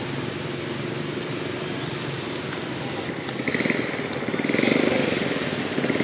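A motor engine running steadily, getting louder about three and a half to four and a half seconds in and again near the end.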